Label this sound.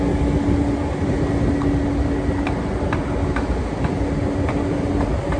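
city ambience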